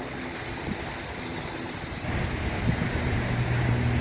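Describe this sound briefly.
Sea waves washing over shore rocks, with wind buffeting the microphone.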